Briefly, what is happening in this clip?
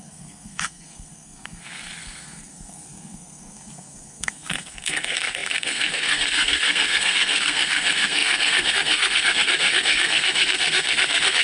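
Baitcasting reel being cranked, a fast, even, rough grinding rasp that comes from the bearing in the reel's spool tension knob.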